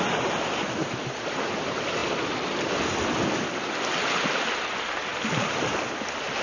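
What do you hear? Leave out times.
Small sea waves lapping and breaking on a shingle beach and against shore rocks.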